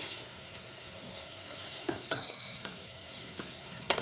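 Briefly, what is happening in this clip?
A silicone spatula scraping and tapping in a nonstick pot as cooked green beans are lifted out onto a porcelain platter, with a faint sizzle of oil underneath.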